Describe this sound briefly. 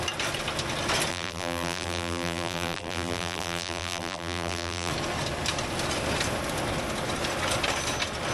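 John Deere 4052R compact tractor's diesel engine running under load while its rear-mounted rototiller churns dry sod and soil. The tines make a constant crackling clatter over the steady engine drone.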